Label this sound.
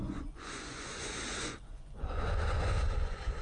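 breathing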